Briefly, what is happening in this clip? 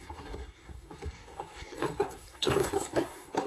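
A small dog worrying a cardboard box in its mouth, the box scuffing and knocking against the floor along with the dog's paws. The sounds come in uneven bursts with short pauses.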